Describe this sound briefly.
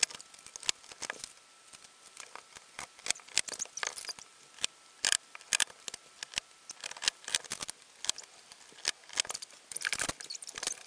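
Sped-up sound of flat-pack bed assembly.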